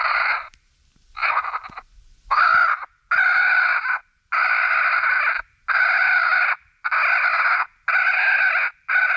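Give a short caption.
Raccoon fight call of grown raccoons brawling.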